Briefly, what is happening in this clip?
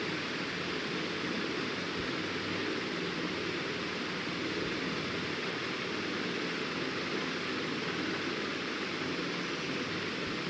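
A steady, even rushing noise that does not change, with no separate strokes or knocks in it.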